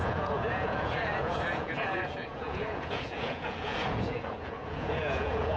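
Leyland Titan PD2 bus's six-cylinder diesel engine running as the bus travels, heard from on board with rattles and whine from the body and drivetrain. The engine note drops away for about three seconds mid-way, with a knock near the middle, then comes back as the bus pulls on again.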